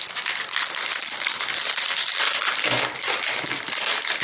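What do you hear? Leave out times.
A trading-card box being opened by hand with scattered clicks and rustles.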